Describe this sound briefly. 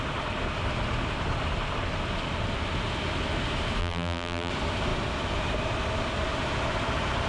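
Road and tyre noise with wind rush from a car driving along, picked up by a camera mounted under the car by the front suspension.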